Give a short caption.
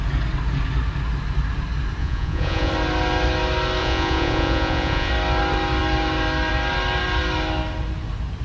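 Diesel freight train passing with a steady low rumble while a locomotive air horn sounds.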